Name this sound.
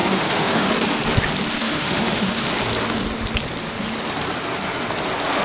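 hose spray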